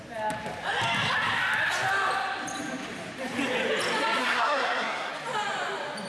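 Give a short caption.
Several players' voices calling out over one another while a small game ball is thrown and strikes the floor and walls with a few sharp thuds, all ringing in an echoing sports hall.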